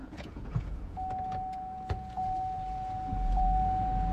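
Pickup truck engine running, heard from inside the cab, swelling at about three seconds as the truck pulls away, with a couple of sharp clicks. From about a second in, a steady dashboard warning chime sounds, broken by short gaps about once a second.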